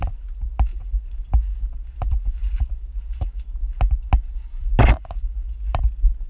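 Irregular knocks and clicks of a caver moving over rock, about two or three a second, with one longer scrape about four and a half seconds in, over a steady low rumble of the GoPro's housing.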